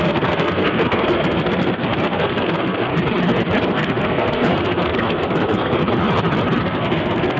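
Helicopter engine and rotor noise heard from inside the cabin: a loud, steady drone with no let-up.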